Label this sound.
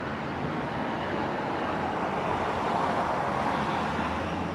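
wind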